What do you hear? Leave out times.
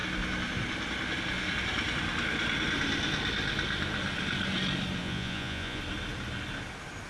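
A passing motor vehicle.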